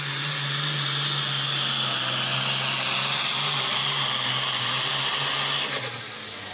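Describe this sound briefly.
Modified turbocharged diesel hot farm pulling tractors at full throttle, dragging a weight-transfer sled: a loud engine under heavy load with a high whine that climbs in pitch and grows louder as each run goes on. Two runs.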